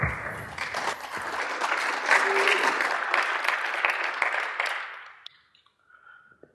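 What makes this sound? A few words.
applause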